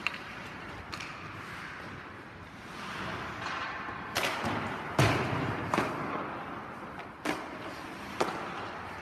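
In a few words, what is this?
ice skates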